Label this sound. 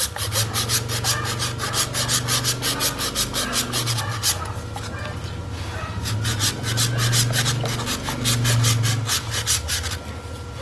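hand saw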